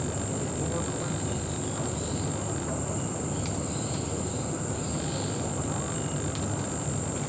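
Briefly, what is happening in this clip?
A steady, high-pitched, unbroken chorus of night insects trilling in the trees.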